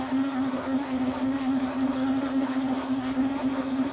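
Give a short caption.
Belt-driven wind-generator test rig running steadily at about 400 RPM: the Mann Smart Drive generator (a washing-machine-type stator in a trailer drum hub) and its drive motor give a steady hum with one strong pitched tone, under load while pumping power into the grid.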